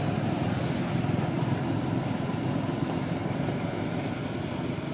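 Steady low background rumble that slowly fades, with no distinct calls standing out.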